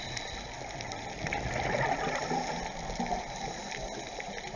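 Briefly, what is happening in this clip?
Heard underwater.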